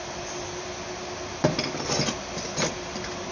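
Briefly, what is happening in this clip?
Metal hand tools clinking and knocking against the underside of a van in irregular short taps.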